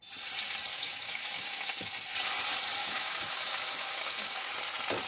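Hot oil in a kadai sizzling loudly as food goes in. It starts suddenly about half a second in and grows louder about two and a half seconds in.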